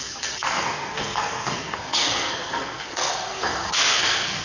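Table tennis rally: the ball clicks off paddles and the table about every half second, each hit echoing in a large hall. The loudest, hardest hit comes about four seconds in.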